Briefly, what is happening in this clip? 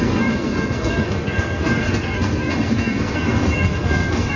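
Freight cars of a long train rolling past close by, a steady rumble of wheels on rail with some clacking over the joints. A steady high whine of several tones sits over the rumble.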